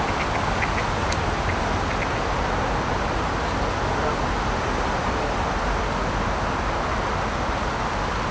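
Steady, even outdoor background rumble, with a few faint high chirps in the first couple of seconds and one sharp click a little over a second in.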